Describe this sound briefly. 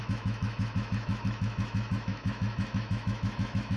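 Exhaust note of a 1964 Royal Enfield G2 Bullet 350's single-cylinder four-stroke engine idling steadily, an even beat of exhaust pulses at one unchanging pace.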